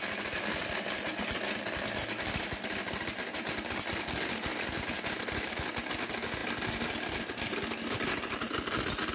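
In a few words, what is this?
mixer grinder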